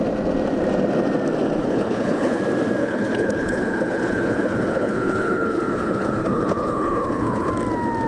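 Yuneec EGO 2 electric skateboard rolling downhill over rough asphalt, with a steady rumble from its wheels and a motor whine that falls steadily in pitch as the board slows under regenerative braking, dropping faster near the end.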